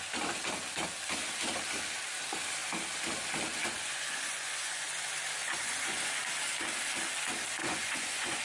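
Fried fish head, potato and eggplant sizzling in oil in a wok. A spatula scrapes and knocks against the pan in quick, irregular strokes as the fish head is pressed apart and stirred into the vegetables.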